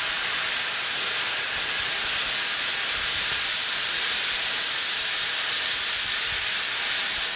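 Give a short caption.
Hand-held plasma cutter slicing steel plate.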